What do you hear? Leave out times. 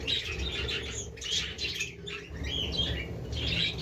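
A flock of budgerigars chattering, a constant mass of overlapping high chirps and warbles.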